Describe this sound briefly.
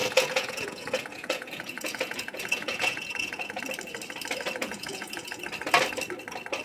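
Homemade Stirling engine with a metal displacer cut from a can, running steadily with a fast, even mechanical clatter.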